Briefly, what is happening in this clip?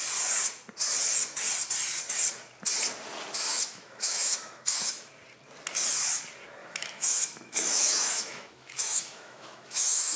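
Aerosol spray paint can hissing in many short bursts with brief gaps between strokes.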